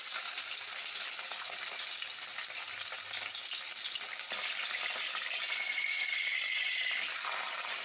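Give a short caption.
Pomfret frying in hot oil in a kadai.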